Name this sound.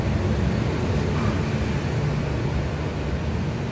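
traffic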